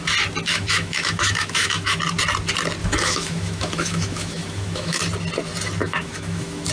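Scissors snipping through folded brown construction card in an uneven series of short cuts, the paper rustling between snips, with one louder snip about five seconds in.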